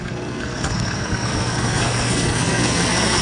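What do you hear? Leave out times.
Ford Model T's four-cylinder engine running as the car drives up the street, growing steadily louder as it approaches.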